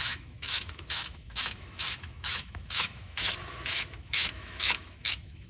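Ratchet wrench driving a bolt into a transfer case adapter, its pawl clicking in short runs about twice a second as the handle is swung back and forth.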